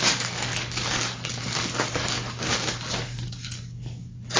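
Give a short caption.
Clear plastic zip-top bag crinkling and rustling as it is handled and rummaged through.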